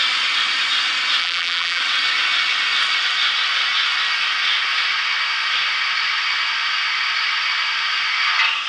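Sound decoder in an HO-scale DRG Class 44 steam locomotive model playing a steady steam hiss through its small onboard speaker. A short burst comes near the end, after which the hiss drops a little.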